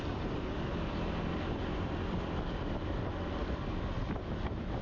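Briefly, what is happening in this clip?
Steady wind noise on the microphone over a motorbike's engine and road noise, riding at speed.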